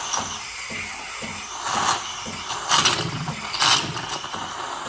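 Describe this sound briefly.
Steam wand of a De'Longhi ECAM 23.120.B espresso machine frothing milk in a glass mug.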